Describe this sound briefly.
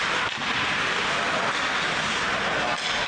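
Ice hockey being played: a steady clatter and scrape of skates, sticks and puck on the ice.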